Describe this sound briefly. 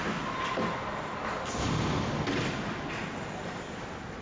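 Ice hockey play: skates scraping on the ice and sticks clacking, with several sharp knocks and thuds of players and puck against the rink boards.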